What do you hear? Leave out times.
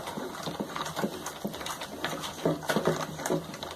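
Wooden spoon stirring a thick, bubbling mash of bananas and sugar in a metal saucepan, with repeated small knocks and scrapes against the pan.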